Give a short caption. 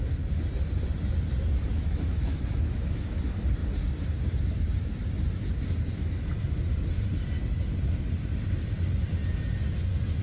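Freight cars of a manifest freight train rolling past.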